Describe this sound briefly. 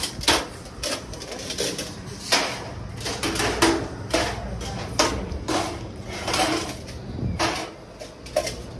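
Shop background.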